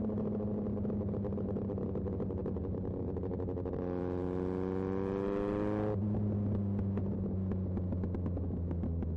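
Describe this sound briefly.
Motorcycle engine, heard from the rider's position, pulling through the gears in traffic: its pitch climbs under throttle, breaks off at each gear change, and sinks slowly as the throttle is rolled off, several times over.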